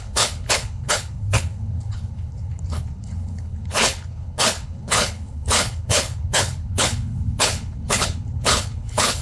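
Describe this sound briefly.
A cat chewing canned wet food, including a piece of mussel.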